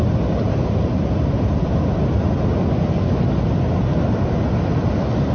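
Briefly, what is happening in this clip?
Ocean surf on a beach.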